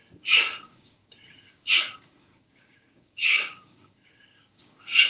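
Four sharp, forceful exhaled breaths, about one every one and a half seconds, each pushed out with a taekwondo kick in a combination.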